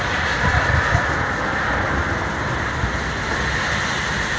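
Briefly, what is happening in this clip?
Steady outdoor background rush with uneven low rumbling, like wind buffeting the microphone.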